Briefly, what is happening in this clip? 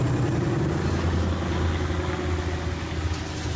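TCDD DE 24000-class diesel-electric locomotive working hard as it pulls a heavy freight train away uphill.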